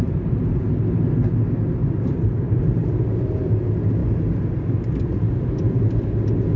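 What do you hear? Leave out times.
Steady low rumble of a car's engine and tyres on the road, heard from inside the cabin while driving at road speed.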